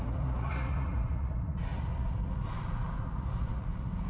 Gdańsk, Polska - ikm piknik
Nagrania dokonano podczas Pikniku realizowanego przez Instytut Kultury Miejskiej. Do nagrania wykorzystano mikrofony kontaktowe.